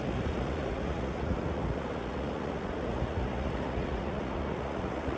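Steady wash of ocean surf, mixed with wind rumbling on the microphone.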